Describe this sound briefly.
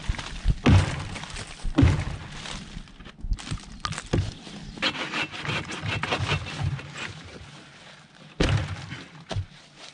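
Hatchet chopping into a fallen tree trunk.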